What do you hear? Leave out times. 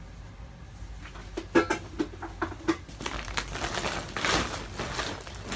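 Clear plastic storage bag crinkling and rustling as clothes are pushed into it.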